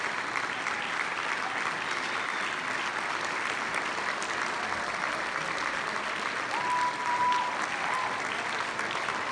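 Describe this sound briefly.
A large audience applauding steadily after a choral-orchestral performance.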